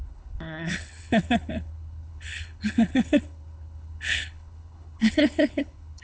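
Pomeranian giving short, gruff barks in quick runs of three to five, three runs in all, with sharp breathy huffs between the runs.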